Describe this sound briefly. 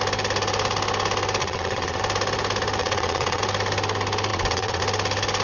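Film projector running: a steady motor hum with a fast, even mechanical clatter, unchanging throughout.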